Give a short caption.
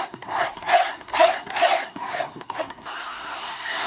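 Corded electric drill driving screws into the wooden top panel of a subwoofer cabinet. The motor runs in quick repeated spurts that rise and fall in pitch as the trigger is worked, with short pauses between screws.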